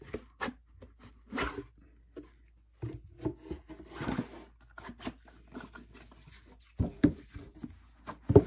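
Hardcover book being slid out of its fabric-covered cardboard slipcase and handled: irregular rubbing and scraping, with a few louder knocks in the last few seconds.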